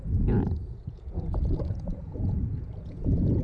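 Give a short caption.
Muffled underwater water noise, sloshing and gurgling, picked up by a camera held underwater, with frequent knocks and clicks scattered through it.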